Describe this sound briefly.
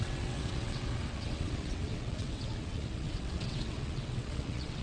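An engine running steadily with a low, even hum, under faint outdoor background noise.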